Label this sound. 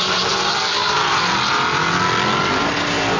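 race car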